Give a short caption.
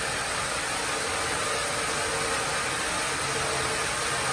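Carriage sawmill running steadily, its saw blade cutting through a tree-of-heaven log as the log carriage carries it past.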